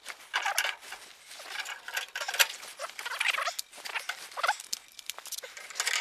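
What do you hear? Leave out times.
Hands handling the wiring inside a gas furnace cabinet: wires and connectors rustling and scraping, with many small irregular clicks and faint squeaks.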